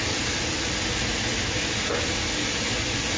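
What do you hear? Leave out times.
Seasoned boneless chicken thighs sizzling in a frying pan, a steady hiss as the meat starts to cook in the fat it releases.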